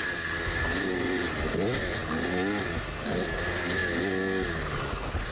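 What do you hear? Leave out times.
Yamaha YZ250 two-stroke dirt bike engine, heard close from on the bike, revving up and down again and again as the rider accelerates, backs off and shifts along the track.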